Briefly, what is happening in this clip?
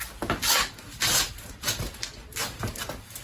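Short, sharp bursts of strained breathing from a man bearing down with all his weight on long-handled bolt cutters clamped on a steel U-lock shackle, with rubbing of the cutter jaws on the steel. There are about eight bursts, irregularly spaced. The worn jaws are only denting the shackle, not cutting it.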